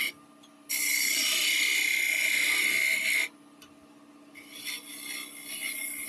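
Turning tool cutting a small pin on the end of a wooden bauble spinning on a lathe, a scraping hiss in separate passes: a long pass from about one second to three and a half, and a softer one near the end, with short quiet gaps between.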